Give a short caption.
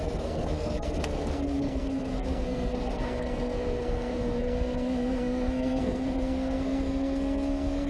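Onboard sound of a Legends race car's Yamaha 1250 cc four-cylinder motorcycle engine under racing load.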